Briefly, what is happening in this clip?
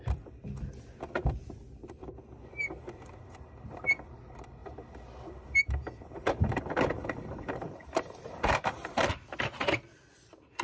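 Plastic toy vehicle rattling and clattering as it moves along, with irregular clicks and knocks from the loose iPod and plastic parts.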